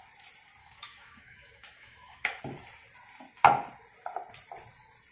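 Scattered knocks and clatters of kitchen utensils, the loudest a little past halfway, as a rolling pin works puri dough on a stone rolling board.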